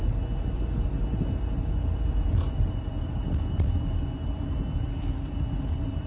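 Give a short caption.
Steady low rumble of a car's engine and tyres on a paved road, heard inside the cabin while driving, with a faint steady high whine above it.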